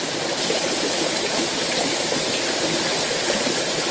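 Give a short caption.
River water rushing and flowing steadily, an even unbroken noise.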